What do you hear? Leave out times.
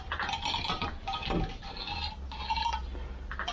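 Metal parts and hand tools clinking, tapping and knocking on a workbench while an excavator slew motor is being put back together.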